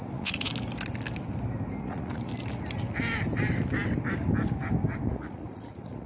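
Ring-billed gull calling a series of about seven short notes, roughly three a second, over a steady low background rumble.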